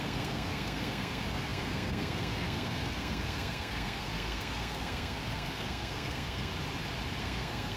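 Heavy rain falling in a steady hiss, with a low rumble underneath.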